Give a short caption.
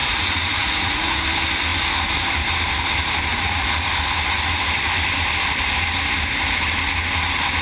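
Racing motorcycle at speed heard through a camera mounted on the bike: engine running under way with heavy wind rush over the microphone, loud and steady.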